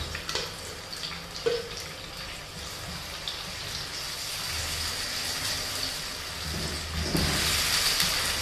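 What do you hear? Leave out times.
Ground onion-tomato masala paste frying in oil in a pan.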